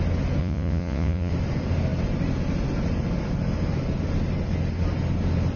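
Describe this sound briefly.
Harbour ferry boat's engine running with a steady low drone, with water rushing along the hull.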